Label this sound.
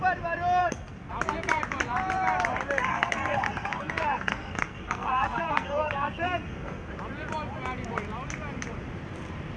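crowd voices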